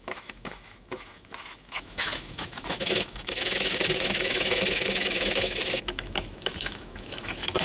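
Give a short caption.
Plastic parts of an old rotary dial telephone handled on a bench, with scattered clicks and taps.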